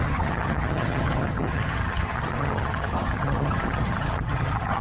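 Wind rushing over the camera microphone and a bike rattling over rough ground while riding: a steady rumbling noise with scattered knocks.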